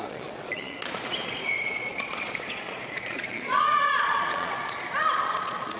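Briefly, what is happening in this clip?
Badminton doubles rally in a large sports hall: rackets crack against the shuttlecock at irregular intervals and shoes squeal on the court, with voices in the background.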